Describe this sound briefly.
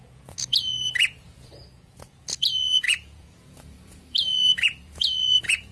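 Caged ashy tailorbird calling over and over.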